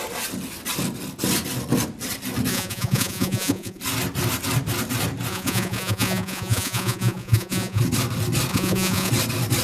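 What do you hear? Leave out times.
Hand wire brush scrubbing a car's floor pan in quick back-and-forth strokes, scratching off loose old material.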